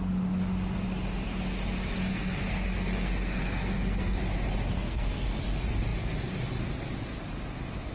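Road traffic passing: a steady engine hum that fades out about halfway through, over a continuous wash of tyre and engine noise.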